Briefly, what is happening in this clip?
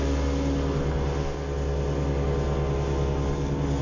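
Boat engine running steadily at cruising speed.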